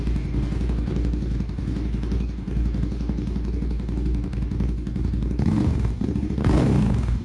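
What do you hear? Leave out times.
Ducati Scrambler 803's air-cooled L-twin idling steadily through an Akrapovic titanium slip-on exhaust.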